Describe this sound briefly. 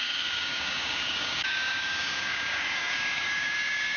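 De Havilland Comet 4's four Rolls-Royce Avon turbojets running as the airliner taxis slowly: a steady high whine over a broad rumble.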